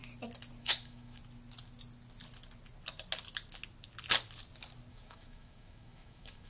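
Small plastic clicks and crinkles of a Minnie Mouse surprise egg being twisted and pried open by hand, with two sharper clicks, about half a second in and about halfway, and a run of light ticks between them.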